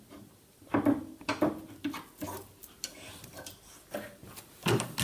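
Scattered clicks and knocks from the stops and length setting of a passe-partout mat-cutting machine being adjusted by hand, with a louder cluster near the end.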